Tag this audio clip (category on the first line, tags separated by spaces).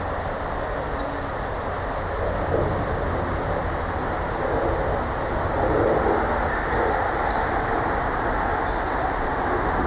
Soundscapes > Nature
natural-soundscape nature soundscape phenological-recording meadow alice-holt-forest raspberry-pi field-recording